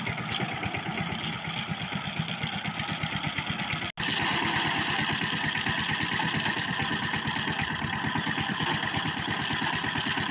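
Power tiller's single-cylinder diesel engine running steadily with an even, rapid firing beat, with a momentary break about four seconds in.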